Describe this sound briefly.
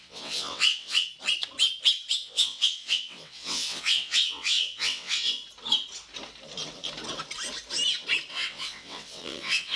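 Piglet squealing in long, high-pitched screams, one after another without pause, while it is held down for treatment.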